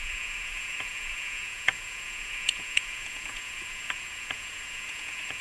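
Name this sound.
clicker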